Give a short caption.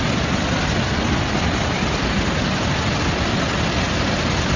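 Steady rushing noise of a fast, muddy flash-flood torrent.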